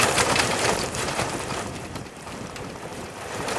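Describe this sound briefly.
Road and wind noise from a recumbent cargo bike and its trailer rolling fast on asphalt: tyre rumble with wind buffeting the trailer-mounted microphone, rising and falling in strength.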